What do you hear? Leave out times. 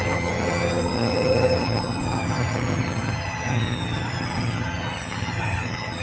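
Hoover Dynamic Next washing machine's drum motor whining as it turns the wet, foamy load.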